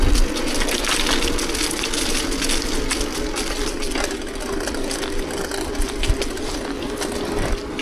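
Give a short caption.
Bicycle rolling along a paved road: rear freewheel ticking with the hiss of the tyres and a faint steady hum, growing gradually quieter.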